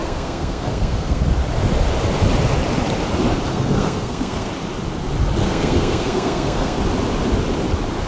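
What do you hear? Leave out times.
Sea waves breaking and washing over shoreline rocks in repeated swells, with wind buffeting the microphone.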